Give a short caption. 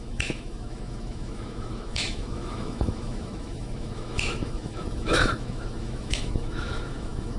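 Finger snaps, about fourteen single snaps at uneven gaps.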